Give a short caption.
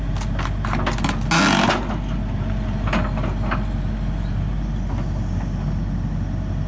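The diesel engine of a 13-ton Hitachi ZX130 excavator runs steadily while its hydraulic log splitter forces through a large ash log.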